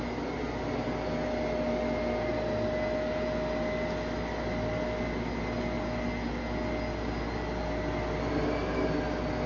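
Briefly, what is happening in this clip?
Shark Navigator upright vacuum running steadily over a shag rug, its motor hum holding an even whine. A few faint, brief crackles come through, the light crunch of grit being picked up.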